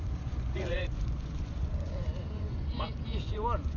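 Steady low rumble of road and engine noise inside a moving car's cabin, with short bits of men's speech near the start, about a second in, and around three seconds in.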